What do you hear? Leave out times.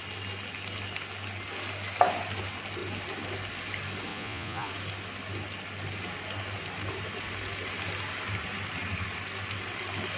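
Sabudana vadas deep-frying in hot oil in a nonstick pan, sizzling steadily.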